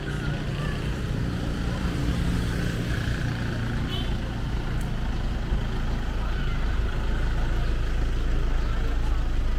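Roadside traffic: a minivan drives past close by, its low engine and tyre rumble growing louder through the second half. Faint voices of people on the sidewalk underneath.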